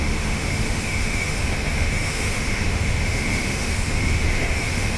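Small dive boat under way: its engine running steadily with a high whine, mixed with wind buffeting the microphone and water rushing past the hull.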